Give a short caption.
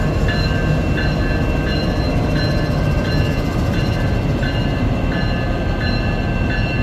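Diesel freight locomotives hauling a grain train at a crawl, a steady low engine rumble.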